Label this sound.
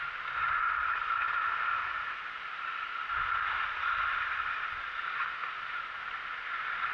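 skis on snow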